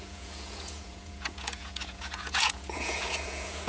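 Light handling of a wooden block clamped in a vice: a few faint ticks and a short scuff about two and a half seconds in, over a steady low hum.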